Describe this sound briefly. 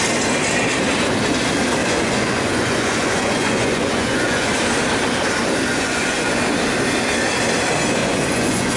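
A loaded double-stack container freight train rolls steadily past with the continuous rumble of its well cars' wheels on the rails. Occasional clanks and a faint thin high ringing from the wheels sound over it.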